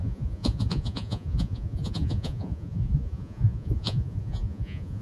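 Tuxedo kitten chattering at something above it: faint, quick clicks in irregular clusters, with no meow.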